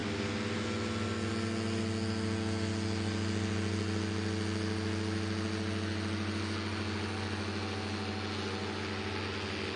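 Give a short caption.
Paratrike's engine and propeller running hard through the takeoff.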